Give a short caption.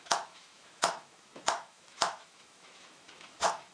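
Engraving chisel tapped with a small hammer into a silver plate bedded in pitch.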